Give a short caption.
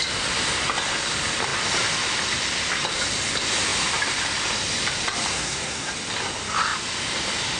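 Chicken and frozen vegetables sizzling loudly in a very hot wok, a steady hiss as the moisture from the frozen vegetables flashes to steam. Now and then the metal wok spatula gives a light scrape or tap as it stirs.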